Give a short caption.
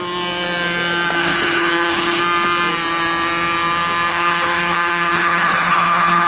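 Electric RC race boat with twin motors on a 6S battery, running on the water: a steady high motor whine with many overtones, its pitch wavering now and then with the throttle.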